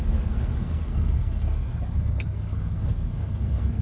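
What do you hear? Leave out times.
Steady low rumble of a car's cabin while driving on a rain-soaked road, with a few faint ticks scattered through it.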